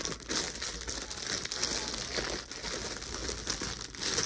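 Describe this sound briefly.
Clear plastic bag crinkling and rustling continuously as a doll is unwrapped from it by hand.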